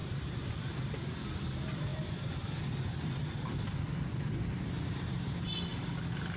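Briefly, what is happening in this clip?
Steady low rumble of motor traffic, with motorcycle engines, and voices in the background now and then.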